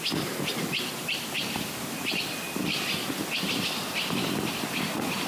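Small birds chirping faintly: short, high chirps repeated in quick runs, with a brief pause about one and a half seconds in.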